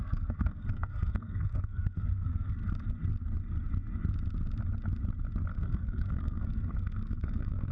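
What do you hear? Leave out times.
Wind rushing over the camera microphone with tyre noise and rattling from a mountain bike descending a rough dirt trail: a steady low rumble full of small clicks and knocks.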